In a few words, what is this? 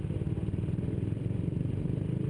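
UTV engine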